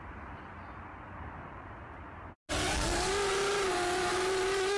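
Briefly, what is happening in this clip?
Cheerson CX-30S quadcopter's small motors and propellers whining steadily, picked up by the drone's own onboard camera microphone.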